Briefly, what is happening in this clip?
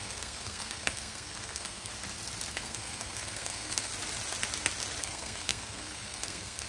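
Marinated rib steak sizzling on a comal lined with aluminium foil: a steady hiss with scattered crackles and pops of fat.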